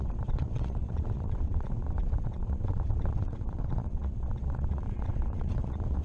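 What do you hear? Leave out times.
Steady low rumble of engine and tyre noise heard from inside a vehicle's cabin while it drives uphill on a snow-covered road.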